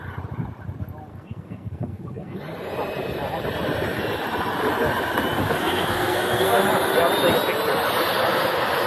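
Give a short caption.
Electric ducted fan of a Freewing Mirage 2000 RC jet whining.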